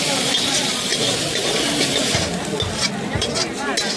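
Spoon scraping and knocking against a cooking pan as pork curry is scooped out onto a plate, a string of sharp clicks that come faster in the second half. Underneath is a faint sizzle from the hot curry, which dies away about halfway through.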